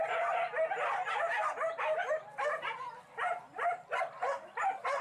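A pack of hunting dogs barking and yelping, several dogs at once, their short high calls overlapping in quick succession.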